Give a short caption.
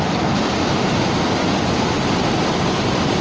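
Muddy floodwater rushing steadily over rocks, an even, unbroken noise of flowing water.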